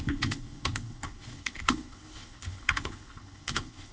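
Computer keyboard keys pressed in short, irregular runs of clicks, the keystrokes of editing a command line and entering it.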